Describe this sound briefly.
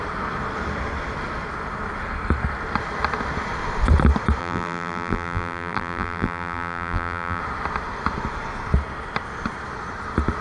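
Ride noise of a bicycle picked up by its mounted camera: a steady buzzing hum with irregular knocks and rattles as the bike jolts over the lane's surface.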